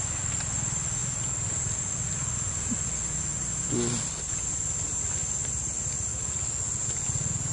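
Insects droning: a steady, high-pitched whine that holds without a break, with a brief faint call about halfway through.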